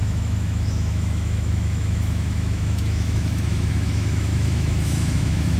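Steady low outdoor rumble, with a few faint short rising chirps, a thin high whine and occasional faint clicks.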